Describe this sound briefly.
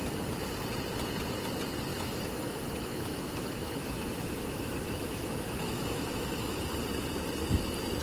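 Pot of noodles at a rolling boil on a gas stove: a steady low rumble of the burner flame and bubbling water.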